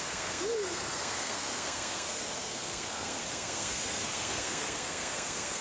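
Jembong waterfall pouring close by: a steady, loud rush of falling water. A brief voice-like sound rises and falls once, about a second in.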